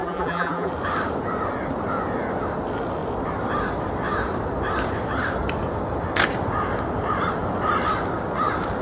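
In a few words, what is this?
birds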